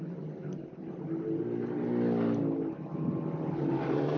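A motor engine running steadily, swelling louder about two seconds in and again near the end, with a few faint clicks.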